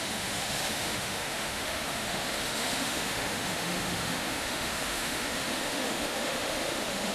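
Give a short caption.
Aquarama rollover car wash machine at work: spinning brushes scrubbing a car under spraying water, a steady rushing noise.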